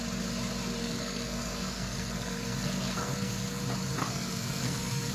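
Engine running steadily at an even pace: a continuous low hum with no change in speed.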